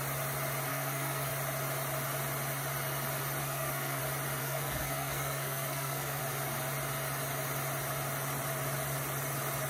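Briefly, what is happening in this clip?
An electric heat gun blowing steadily, shrinking heat-shrink tubing onto a freshly crimped battery cable lug. It is an even rush of air with a low motor hum underneath.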